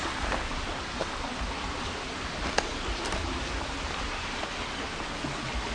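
Steady rush of a small stream spilling over a low concrete dam, with one sharp click just under three seconds in.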